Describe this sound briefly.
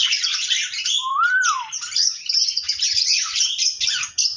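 A mixed flock of caged aviary birds, parakeets and lovebirds among them, calling together in a dense chatter of chirps and squawks.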